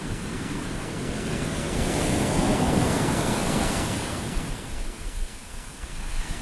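Sea waves washing on a shore: a steady rush of surf, with one wave swelling about two seconds in and falling away again.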